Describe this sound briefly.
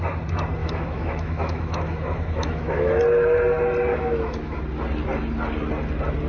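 Garden-scale model steam train running on outdoor track, heard from a car in the train: a steady rumble of wheels with regular clicking over the rail joints.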